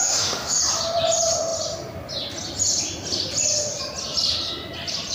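Small birds chirping faintly in the background, a steady run of short, high, descending chirps about twice a second.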